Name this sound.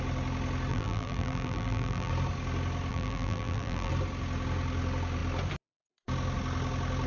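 engine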